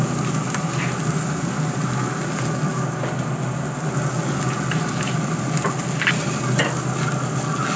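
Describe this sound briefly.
Beef burger patties and bacon sizzling hard on the grates of a Pit Boss Navigator 850 pellet grill, searing over direct flame at full heat with the searing plate open.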